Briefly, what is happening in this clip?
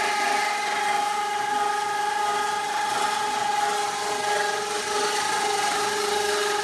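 Pallet rack step beam roll forming machine running, steel strip feeding through its forming roller stands with a steady mechanical drone and whining tones.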